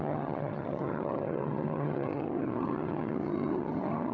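F/A-18 Hornet jet flying overhead, its engines making a loud, steady jet noise.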